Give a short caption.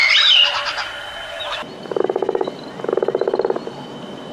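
A string of different animal calls, one after another.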